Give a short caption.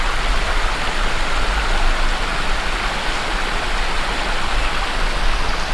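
Creek water rushing steadily over rocks, an even hiss with a low rumble underneath.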